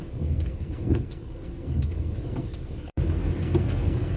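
Car engine and tyre noise on a wet road, heard from inside the cabin, with scattered light ticks. The sound breaks off abruptly about three seconds in, where the recording is cut, and resumes slightly louder.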